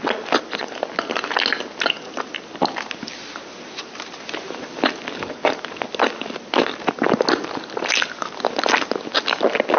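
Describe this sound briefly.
Close-miked chewing of a melon cream rice cake (soft tteok with a cream filling): a dense run of short mouth clicks and smacks as the mouthful is worked.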